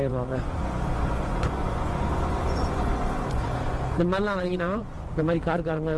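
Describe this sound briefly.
Sport motorcycle cruising at a steady moderate speed, a continuous engine rumble mixed with wind and road noise.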